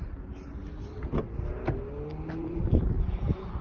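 Rear passenger door of a 2019 Toyota RAV4 being opened: several sharp clicks from the handle and latch, the strongest about three seconds in, over a faint slowly rising hum.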